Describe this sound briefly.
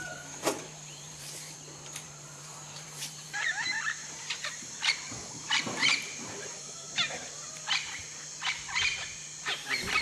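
Animal calls.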